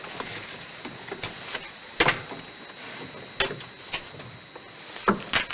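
A train compartment door shutting with a sharp knock about two seconds in, followed by a few lighter knocks and clacks as a coat is hung on a hook beside it, over a steady hiss.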